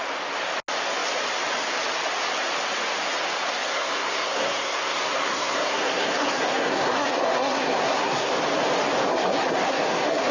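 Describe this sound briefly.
Steady rain of a thunderstorm.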